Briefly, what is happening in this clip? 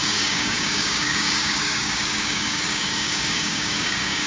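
Steady industrial noise from a steel bar induction hardening and tempering line: a dense, even rush of machinery with a low hum and a few steady high-pitched whines over it.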